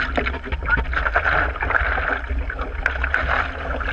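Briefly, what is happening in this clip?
Seawater rushing and splashing against a surfboard and its nose-mounted GoPro, full of small slaps and spatters over a steady low rumble.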